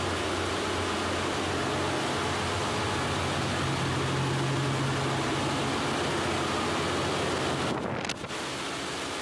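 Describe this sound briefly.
Steady, loud drone of a ship's engine-room machinery: a dense hiss over a few steady low hums.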